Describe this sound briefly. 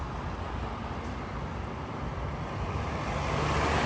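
Airbus A380-861 jet airliner passing low overhead, its four Engine Alliance GP7270 turbofans making a continuous rumble that swells and fades a few times.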